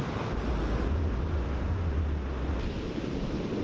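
Ocean surf and wind buffeting the microphone, with a heavy low rumble of wind on the mic for about two seconds in the middle.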